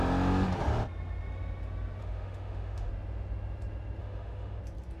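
Motorcycle engine running loud with its pitch falling, cut off abruptly about a second in. A steady low rumble follows.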